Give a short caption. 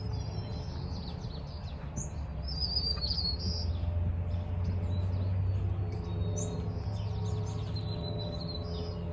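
Small birds chirping and calling again and again over a steady low background rumble.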